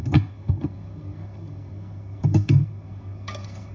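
Kitchenware being handled: a steel pot of mashed potato is moved over a glass baking dish. There are a couple of light clicks within the first second and a short cluster of knocks about two and a half seconds in, over a steady low hum.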